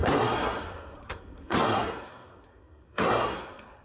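Three pistol shots fired in an indoor shooting range, about a second and a half apart, each followed by a long echo off the range walls.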